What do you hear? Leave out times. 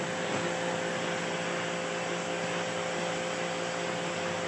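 Travino portable high-pressure washer's induction motor running with a steady hum while its jet sprays water through an air-conditioner evaporator coil.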